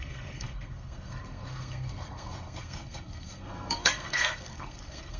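Dishes and tableware clinking on a serving tray that holds tea glasses and a plate, with two sharp clinks a little past three and a half seconds in.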